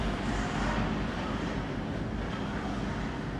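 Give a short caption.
Ice rink ambience during a hockey drill: a steady wash of skates on ice and the arena's background noise.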